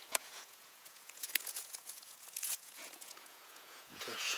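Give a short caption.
Footsteps through forest undergrowth: a soft rustle of litter and plants.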